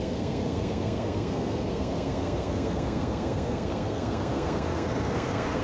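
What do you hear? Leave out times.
Ocean surf: waves breaking and washing up a beach, a continuous rush that slowly swells and eases as each set rolls in.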